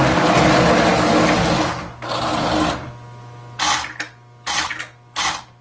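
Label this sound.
toy train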